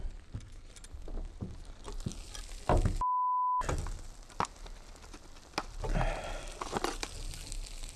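Hot cast iron jaffle iron sizzling and crackling, with sharp clicks and scrapes of metal as it is handled. A short, steady bleep tone cuts in about a third of the way through.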